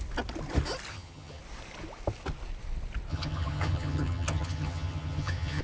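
Wind buffeting the microphone aboard a small fishing boat on choppy water, a steady low rumble, with a few scattered light knocks.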